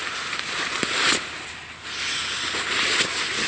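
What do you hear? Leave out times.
Rustling of a hunting jacket's fabric as it is pulled on and adjusted, with a few light clicks and louder swells of rustle as the arms and collar move.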